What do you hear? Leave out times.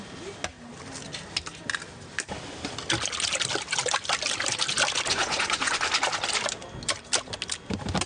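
Raw eggs being beaten with a wire whisk in a plastic tub for a schnitzel egg wash. After a few scattered knocks comes a wet, sloshing run of fast strokes.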